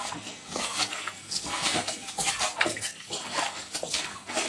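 Hands kneading and tossing raw chicken pieces with wet masala paste in a stainless steel bowl: irregular wet squelching and sloshing strokes.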